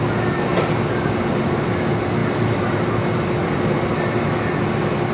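Automatic train wash running as an electric train creeps through it: a steady rushing noise with a constant hum. A single short click about half a second in.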